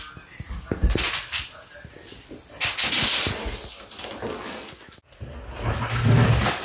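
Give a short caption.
Irregular clicks, knocks and rustling as objects are handled on a desk.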